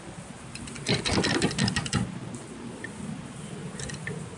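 Fishing rod and reel handled, clicking in a quick rattling run for about a second, with a few fainter clicks near the end.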